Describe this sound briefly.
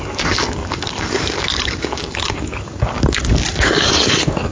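Close-up eating sounds of a man eating rice and jackfruit curry with his hand: wet chewing and mouth clicks, and fingers mixing the rice on a steel plate.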